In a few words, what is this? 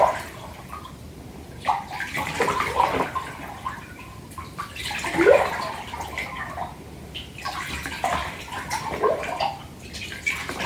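bath water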